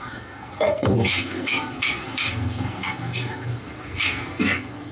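Steel wool scrubber rubbing over a plastic tap and wall tiles in short, scratchy strokes, about three a second, fading near the end.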